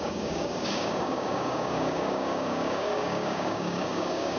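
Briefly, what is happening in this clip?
An Austrian-built multiple tie tamper working on ballasted track, its engine and hydraulics running loud and steady.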